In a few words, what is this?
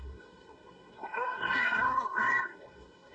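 vocal call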